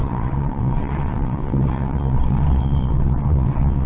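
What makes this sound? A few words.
car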